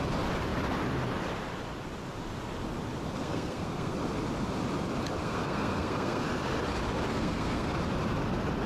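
Ocean surf breaking and washing up a sandy beach at close range, a steady rush of foaming water that swells and eases gently, with some wind on the microphone.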